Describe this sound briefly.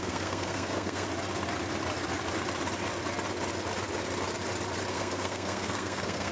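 Off-road vehicle engines idling, a loud steady low rumble that holds without revving.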